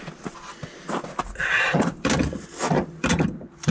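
A few irregular clunks and knocks, most of them in the second half, as hands work at the carburetor of an old Ford truck's engine under the hood.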